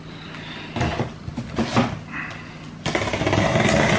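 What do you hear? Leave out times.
Sneakers and a cardboard shoe box being handled.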